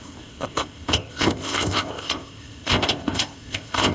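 Steel inner leg of a fifth-wheel landing gear being slid back into its outer tube: a run of irregular metallic clanks and clicks, the loudest about three seconds in.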